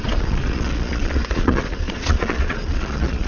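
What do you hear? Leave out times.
Canyon Spectral 29 mountain bike descending dirt singletrack: tyres rolling and skidding on the dirt, with the chain and frame rattling and clicking over bumps. Wind buffets the chest-mounted camera's microphone throughout as a steady low rumble.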